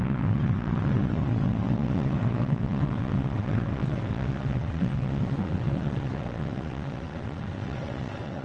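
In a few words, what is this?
jet airliner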